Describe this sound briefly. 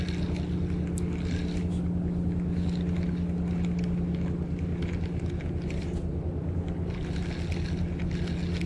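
An engine idles steadily with a low hum.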